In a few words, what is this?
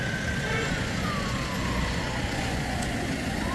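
siren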